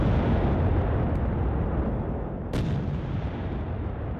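Tank gunfire over a continuous heavy rumble, with one sharp cannon crack a little under three seconds in.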